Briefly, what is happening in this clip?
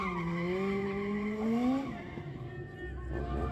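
Stunt motorcycle and drift car engines revving up and down repeatedly, with tyres squealing and skidding on the tarmac.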